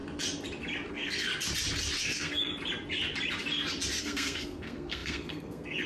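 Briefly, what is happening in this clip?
A flock of budgerigars chattering.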